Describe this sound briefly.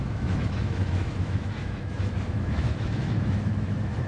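PATCO rapid-transit train running on the track, heard from inside the car.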